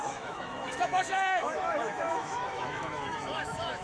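Several voices of ultimate frisbee players and sideline spectators shouting and calling over one another across an open field. A couple of louder calls come about a second in.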